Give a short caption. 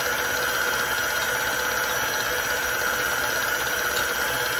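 Electric stand mixer running steadily, its motor humming at an even pitch as it whips creamed butter and sugar.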